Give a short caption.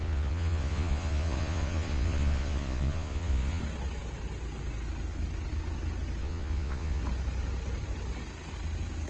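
Car driving along an unpaved dirt road: a steady low rumble of engine and tyres with a hiss of passing air.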